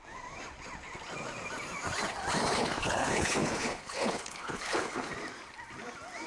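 A 300cc two-stroke dirt bike engine revving hard in bursts as it is ridden up a steep, muddy enduro climb, getting loudest about two and a half seconds in and easing off near the end.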